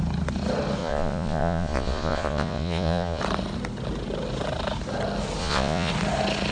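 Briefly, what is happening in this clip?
Domestic cat purring steadily while being brushed, the low rumble swelling and fading in an even rhythm.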